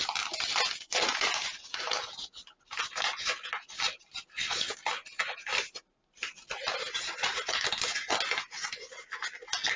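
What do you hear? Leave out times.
Thin paper crinkling and rustling as an origami model is folded and shaped by hand, in irregular crackling bursts with brief pauses.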